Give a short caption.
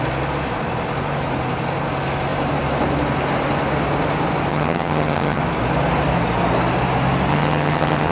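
Honda CB650F's inline-four engine running at low revs while creeping along in slow traffic, over steady road and traffic noise.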